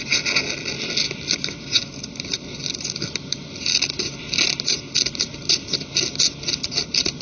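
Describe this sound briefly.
A thin metal pick scraping leftover screen adhesive off a Samsung Galaxy Ace's metal mid-frame.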